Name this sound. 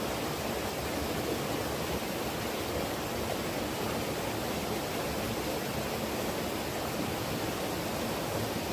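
waterfall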